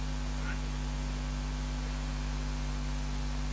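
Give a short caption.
Steady electrical mains hum, a low buzz with a few fixed tones, over a constant hiss from the live-commentary sound system.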